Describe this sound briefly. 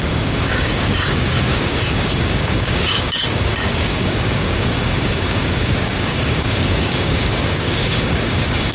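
A steady, even hiss of outdoor background noise.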